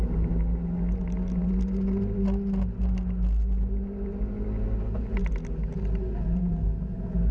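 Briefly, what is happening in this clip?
Renault Mégane RS 250's turbocharged 2.0-litre four-cylinder with its catalytic converter removed, heard from inside the cabin while driven hard on track. The engine note rises and falls several times as it accelerates and lifts through corners, over a steady low rumble of road and tyre noise.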